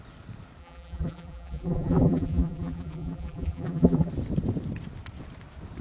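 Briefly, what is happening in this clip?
Hoofbeats of a paint mare moving along the rail of a soft dirt arena: dull, repeated thuds.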